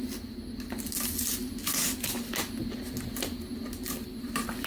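Hands handling a small cardboard box and its packaging: scattered clicks, taps and scrapes of cardboard flaps and tape being worked open, with a cluster of sharper clicks about two seconds in and another near the end, over a faint steady low hum.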